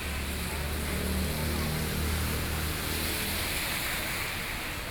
Yangmei - rainy day
Standing on the roadside, In front of the beverage shop, Traffic Noise, Sony PCM D50 + Soundman OKM II